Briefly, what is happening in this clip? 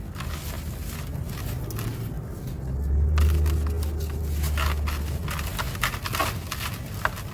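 Dry sand-cement lumps crumbling and crackling between the hands, gritty powder pouring and pattering into a plastic tub.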